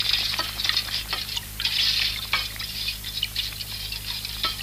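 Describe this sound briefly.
Food frying in a pan on a stove.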